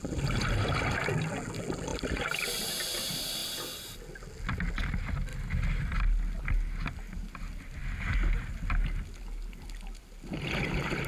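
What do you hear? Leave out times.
Scuba diver breathing through a regulator underwater.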